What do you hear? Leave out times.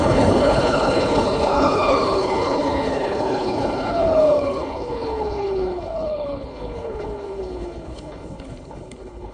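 2020 Harley-Davidson LiveWire electric motorcycle's drivetrain whining in several tones at once that rise and fall in pitch as the bike speeds up and slows through the curves, over wind and tyre noise.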